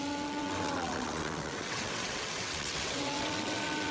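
Surf washing on a pebble shore, with wind buffeting the microphone. Two long held tones, each about a second and a half, sound over it, one at the start and one near the end, each dropping in pitch as it ends.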